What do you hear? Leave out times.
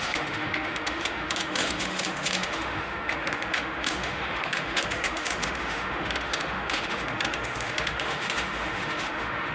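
Tough outer leaves being snapped and cut off an artichoke by gloved hands.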